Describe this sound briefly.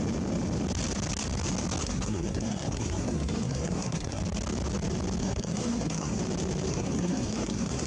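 Airbus A330-300 cabin noise while the airliner rolls along the runway after landing: a steady low rumble of engines and wheels.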